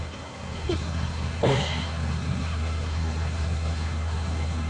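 A steady low background hum, with a few faint clicks and a short rustle about one and a half seconds in as the chainsaw and camera are handled. The engine is not running.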